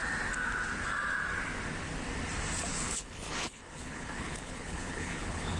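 Steady rushing background noise with no clear source, broken by a couple of sharp clicks and a brief dip in loudness a little past three seconds in.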